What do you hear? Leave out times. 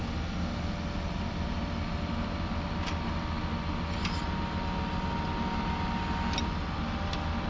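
Takeuchi TB160C midi excavator's diesel engine running steadily while the boom, arm and bucket are worked, with a few clanks along the way.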